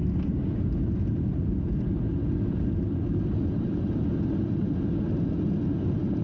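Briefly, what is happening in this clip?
Cabin noise of a Boeing 737-800 on its landing roll, heard from a seat over the wing: a steady, deep rumble of the CFM56 engines and the wheels on the runway.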